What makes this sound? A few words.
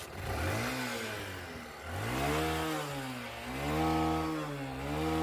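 motorcycle engine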